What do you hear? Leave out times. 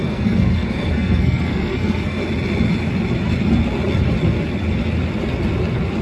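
Steady rumble of a water-powered funicular car running on its rails.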